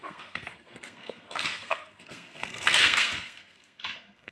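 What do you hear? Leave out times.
A cardboard toy-sand box being handled and tipped out, its contents (plastic molds and a bagged block of kinetic sand) knocking and sliding onto a tabletop.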